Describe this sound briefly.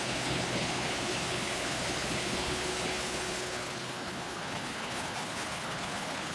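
Steady rushing roar of a large waterfall.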